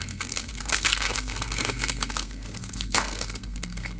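Plastic trading-card pack wrapper crinkling as it is handled and opened, busiest about a second in, with a sharper crackle about three seconds in.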